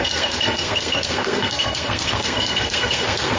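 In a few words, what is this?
machine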